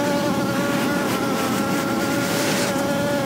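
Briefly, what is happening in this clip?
Honeybee buzzing.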